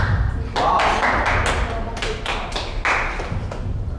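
Scattered hand claps from a small audience after a beatbox round, irregular and a few per second, mixed with crowd voices.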